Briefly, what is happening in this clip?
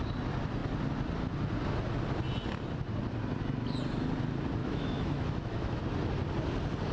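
Suzuki Raider 150R single-cylinder motorcycle engine running at low speed in slow, congested traffic, under a steady low rumble of surrounding vehicles.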